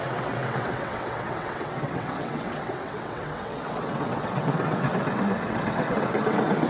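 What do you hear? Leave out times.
Hornby Santa Express 0-4-0 tank model locomotive running on OO-gauge track while hauling six coaches.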